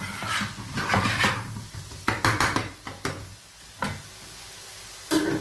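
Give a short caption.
Finely chopped onions frying in a pan with a steady sizzle.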